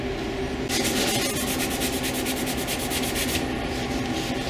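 Rapid back-and-forth strokes rubbing across the deck surface of a cast-iron LS V8 engine block to clear the last gasket residue, several strokes a second. The strokes start about a second in and stop after about three and a half seconds.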